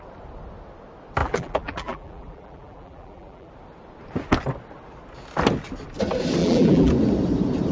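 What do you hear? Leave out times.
Car door knocks and clunks.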